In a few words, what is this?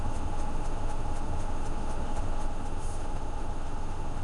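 hum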